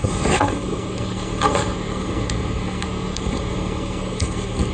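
Makeshift wire-mesh field gate being handled and dragged shut by its wooden posts: scattered sharp clicks and light rattles of the wire, the loudest about half a second in. A car engine runs steadily underneath.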